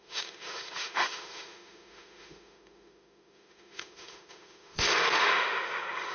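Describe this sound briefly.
A 26.5 mm flare gun with a steel launch insert fires a crossbow bolt on a .22-calibre Ramset powder load.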